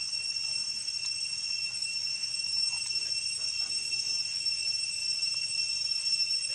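Steady high-pitched drone of forest insects, typical of cicadas, holding one shrill note over a low background rumble.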